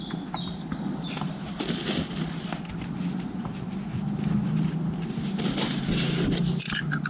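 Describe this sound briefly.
Horseradish sauce being spooned from a jar and spread on bread rolls: faint, scattered clicks and scrapes of a metal spoon on the rolls and jar, with a plastic bag rustling.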